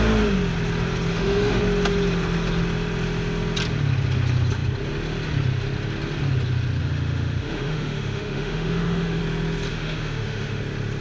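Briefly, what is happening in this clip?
Side-by-side UTV's engine running under way on a dirt trail, its pitch rising and falling again and again as the throttle is opened and eased.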